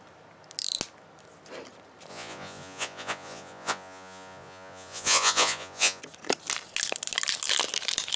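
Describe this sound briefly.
Plastic wrapping on an LOL Surprise ball crinkling and tearing as it is peeled off by hand. It comes in bursts.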